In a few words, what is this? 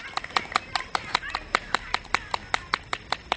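clapping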